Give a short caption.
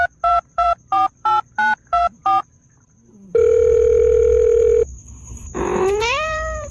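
Ten quick telephone keypad dialing beeps.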